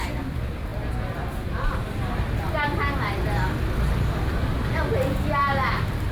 Wenzhou Park, Da’an Dist. - A group of old woman in the park
A group of old woman in the park
Zoom H4n+ Soundman OKM II
Da’an District, Taipei City, Taiwan, 28 June 2012, 17:53